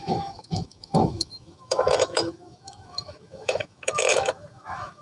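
Steel engine-cover bolts clicking and clinking as they are handled and set into the bolt holes of a Honda CD70 engine's crankcase cover. Scattered light ticks, with two louder metallic clatters about two seconds in and a little after four seconds.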